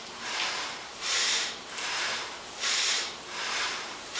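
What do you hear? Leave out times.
A man's rhythmic breathing paced to repeated deep squats: air drawn in through the nose on each descent and breathed out on each rise.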